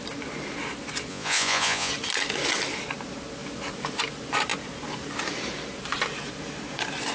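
A small folded paper instruction leaflet being handled: scattered soft crinkles and clicks, the loudest about one and a half to two and a half seconds in, with a few more near the end.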